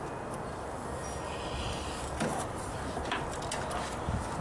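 A screwdriver and metal parts clicking and knocking inside a washer's metal cabinet while a screw is fitted into the water inlet valve mount: three or four sharp clicks in the second half, then a few low knocks near the end, over steady background noise.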